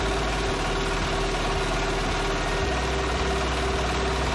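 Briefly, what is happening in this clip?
Nishikawa single-cylinder diesel engine running steadily at a constant speed, driving a rice mill that is hulling grain.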